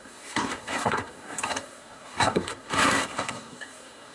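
Metal knocks and scrapes as the upper case half of a Dana 4360 lawn tractor transaxle is lifted off its gear train and set aside: about six separate clunks, with a longer scrape about three seconds in.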